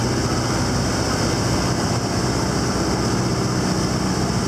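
Tractor diesel engine running steadily under load as it tows the passenger trailer of the tractor bus up the hill, heard from on board as a constant low drone with road rumble.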